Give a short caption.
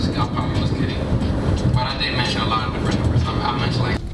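Steady road and engine noise inside a car cabin at freeway speed.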